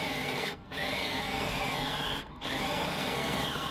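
Cordless drill boring down through a thick oak door, its whine dipping and rising as the bit loads up. It stops briefly three times and starts again.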